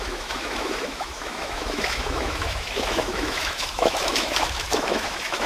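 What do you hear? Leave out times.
Feet wading through a shallow stream, splashing with each step over the running water.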